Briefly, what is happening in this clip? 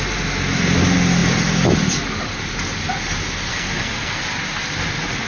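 Engine and road noise heard from inside a moving vehicle's cab on a wet road.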